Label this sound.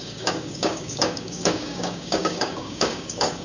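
stirring pot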